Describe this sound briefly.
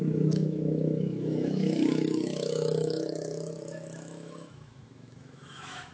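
A motor vehicle engine running close by, its pitch shifting.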